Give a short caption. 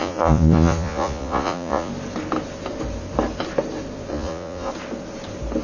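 Wooden spatula stirring and pressing crumbly gulab jamun dough in a nonstick frying pan: irregular soft scrapes and knocks of wood against the pan.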